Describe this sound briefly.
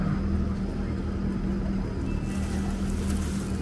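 A steady low engine hum with a constant drone that holds unchanged throughout, under faint scattered voices from the crowd.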